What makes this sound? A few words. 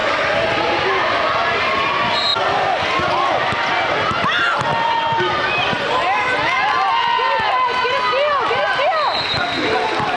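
basketball game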